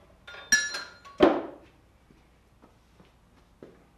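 Steel forging dies being handled and set down against metal. There is a ringing clink about three quarters of a second in, a duller, heavier clank half a second later, then a few light taps.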